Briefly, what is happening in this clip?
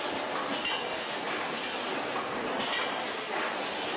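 Granule packing machine (a Zengran VFS5000FS vertical form-fill-seal bagger) running, with a steady mechanical clatter. Knocks and clinks repeat at a regular rate as it cycles through bags.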